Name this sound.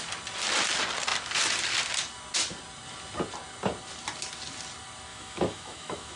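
transfer film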